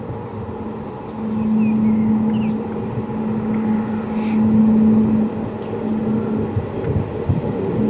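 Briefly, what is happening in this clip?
A 060-EA (LE 5100 kW) electric locomotive with its passenger train at a station.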